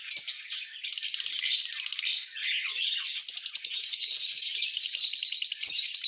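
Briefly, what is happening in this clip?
Lovebirds chattering.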